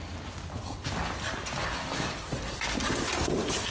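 Great Dane claws clicking and paws scuffling on a tile floor as an adult Great Dane and a puppy play, busier in the second half, with one sharper knock about three and a half seconds in.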